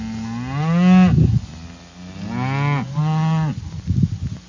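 Cattle mooing: two long moos, the first rising in pitch over about a second and a half, the second starting about two and a half seconds in.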